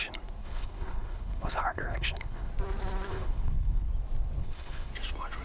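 Low wind rumble on the microphone under a few whispered words, with a short steady buzz about two and a half seconds in, like a fly passing close.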